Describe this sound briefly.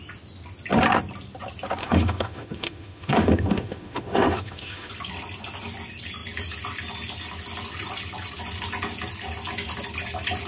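Fuel poured from a plastic container into a car's fuel tank through the open fuel-pump hole.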